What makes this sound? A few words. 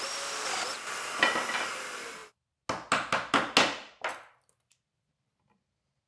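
domino joiner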